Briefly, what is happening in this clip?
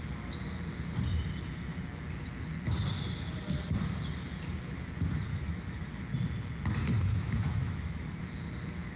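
Volleyballs being struck and bouncing on a gym floor.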